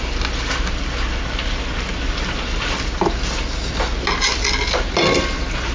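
Bacon frying in a pan: a steady sizzling crackle, with a few sharper clicks about three to five seconds in.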